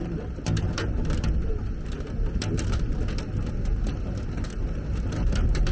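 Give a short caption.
Heavy storm rain hitting surfaces.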